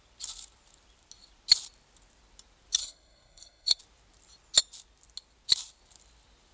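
A ferrocerium rod (firesteel) scraped hard along a knife's spine, throwing sparks. There are six short rasping strikes, roughly one a second, with the second the loudest.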